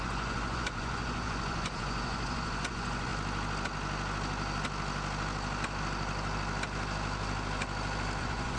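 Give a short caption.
International Harvester 744's diesel engine running steadily as the tractor pulls a loaded manure spreader across the field.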